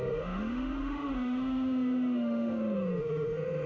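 DJI FPV drone's electric motors whining, several close pitches together; the pitch rises steeply about half a second in as the throttle goes up, holds high, then drops back about three seconds in.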